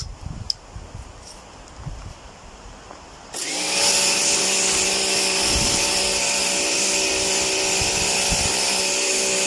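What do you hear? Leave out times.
Pressure washer rinsing snow foam off a car.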